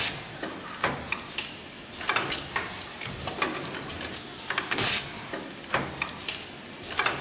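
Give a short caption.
Paper napkin bagging machine running: steady mechanical noise with repeated sharp knocks from its pneumatic pusher and bag sealing and cutting.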